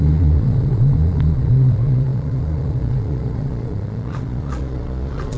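Deep, steady bass drone from a dark background soundtrack, loudest at the start and slowly fading, with a few faint clicks near the end.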